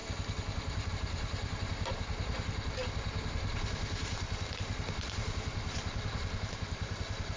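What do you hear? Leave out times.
Side-by-side UTV engine idling steadily, with a few faint knocks.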